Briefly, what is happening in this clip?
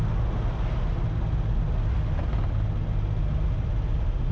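Engine of a 1984 Daihatsu Hijet 1000 pickup running steadily under way, heard from inside the cab along with road noise.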